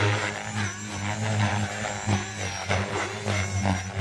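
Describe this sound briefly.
Align T-Rex 470 electric RC helicopter flying hard aerobatic manoeuvres: its rotor and motor sound surges and fades over and over, with the pitch sliding up and down as the head is loaded and unloaded.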